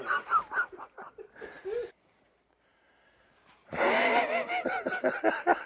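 A man laughing in two bouts, with a pause of about two seconds between them.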